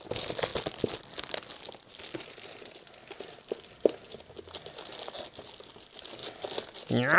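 Webcam box packaging handled and torn open by hand: rustling and crinkling with scattered small clicks, busiest in the first couple of seconds. A voice speaks briefly near the end.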